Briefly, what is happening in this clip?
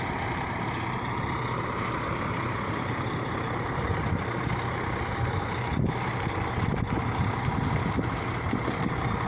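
Semi-truck's diesel engine running at low speed while the tractor-trailer maneuvers backward in an alley-dock exercise.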